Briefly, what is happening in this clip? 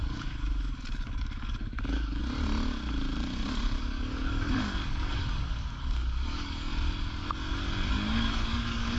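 Rally motorcycle's engine heard from on board while riding a dirt track, the revs rising and falling repeatedly as the rider opens and closes the throttle, with a few sharp knocks from the bike over the rough ground.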